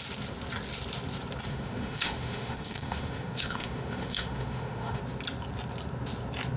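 Crispy fried chicken being bitten and chewed close to the microphone: scattered short crunches and crackles, a few more than a second apart.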